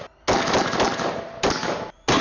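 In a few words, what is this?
shotgun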